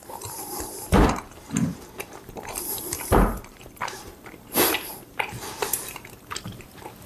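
A person chewing a mouthful of food, with scattered short wet smacks and clicks about once a second.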